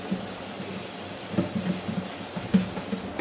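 Dishes being washed by hand in a stainless-steel sink: a pan is scrubbed and handled, giving an irregular clatter of short knocks, with a few louder knocks about one and a half and two and a half seconds in.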